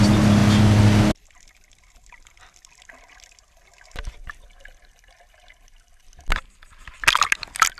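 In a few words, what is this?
motorboat, water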